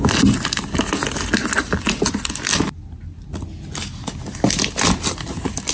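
Plastic packaging wrap being torn and crinkled off a cardboard product box, in quick crackling rips. The ripping pauses briefly about halfway, then picks up again with a sharper rip about five seconds in.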